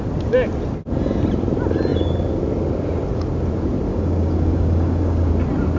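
Steady open-air background noise with a low rumble. A brief rising-and-falling call comes about half a second in and a short high chirp about two seconds in.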